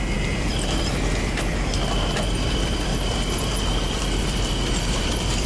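Electric drive motors and gearboxes of a radio-controlled 1/12-scale CAT 973B track loader model whining as it drives over dirt. The high whine sets in about half a second in and holds steady, with a couple of sharp clicks soon after.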